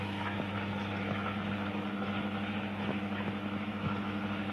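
Bosch front-loading washing machine's drain pump running with a steady low hum, pumping the water out during a spin-and-drain cycle, with a few faint ticks.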